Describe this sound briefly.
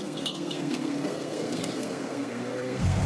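Steel spatulas clinking and scraping a few times on large iron tawas while eggs fry, against a steady hiss.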